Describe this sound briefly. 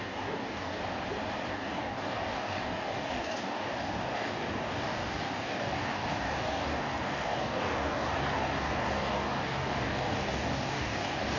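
Freight train of tank and hopper wagons rolling past, a steady rumble of wheels and wagons that grows slowly louder.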